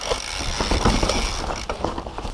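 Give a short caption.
Mountain bike ridden fast down a rough, rocky trail: constant rumble of wind on the microphone and tyres on dirt, with rattling and knocks from the bike over rocks and roots. A high whirr runs over it and cuts out briefly a few times.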